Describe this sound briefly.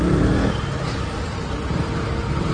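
A KTM motorcycle engine running while riding through traffic, its revs rising and falling, with wind noise on the microphone.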